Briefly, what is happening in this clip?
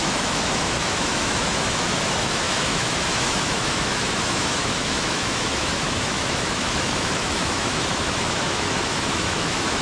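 Steady, loud rush of water from a rain-swollen mountain valley stream.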